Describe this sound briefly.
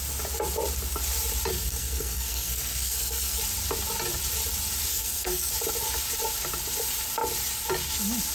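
Sliced red onion and ginger sautéing in a pot with a steady sizzle, while a wooden spatula stirs them, knocking against the pot now and then.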